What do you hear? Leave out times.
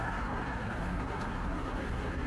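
City street traffic noise heard while riding along the road: a steady low rumble.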